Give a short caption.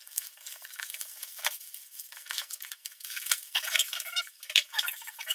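Plastic packaging crinkling and rustling as a boxed part is unpacked, with many small crackles and clicks.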